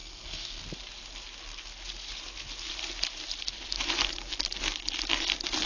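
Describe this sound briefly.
Mountain bike tyres crunching and crackling over a dirt and gravel lane, picked up by a camera on a tripod taped to the handlebars, with constant small rattling clicks and a low rumble of vibration and wind.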